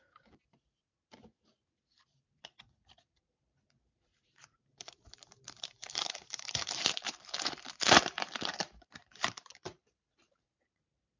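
Clear plastic wrapper of a trading-card pack being torn open and crinkled by hand. It is preceded by a few faint taps and clicks of cards being handled. The crinkling starts about four and a half seconds in and lasts about five seconds.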